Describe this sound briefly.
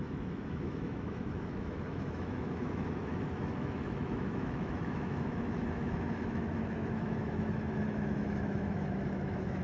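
Cat D6T LGP crawler dozer's diesel engine running as the machine tracks across the field toward the listener.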